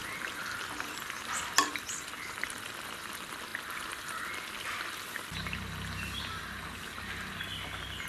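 Neyyappam frying in hot oil in a small iron kadai: a steady sizzle of bubbling oil, with a single sharp click about one and a half seconds in.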